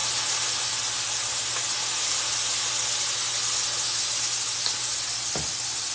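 Liquid smoke splashed into a hot nonstick frying pan of chicken strips, hissing and sizzling as it flashes to steam. The hiss holds steady and eases only a little toward the end, with a light click about five seconds in.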